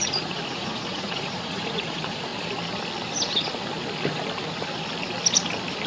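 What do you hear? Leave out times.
Steady hiss of flowing water.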